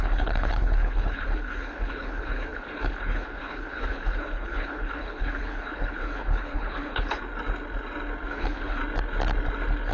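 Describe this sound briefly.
Wind rumble and riding noise on a bicycle-mounted camera as the bike pulls away from a stop and rides along a concrete path.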